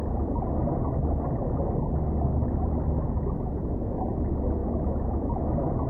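Steady low, muffled underwater rumble with a faint hiss, picked up by a submerged camera, with a constant low hum beneath it and no distinct events.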